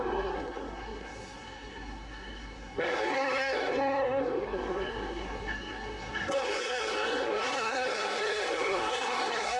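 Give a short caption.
Diesel locomotive multi-chime air horn sounding a series of long blasts, each a chord of several tones, over a low rumble.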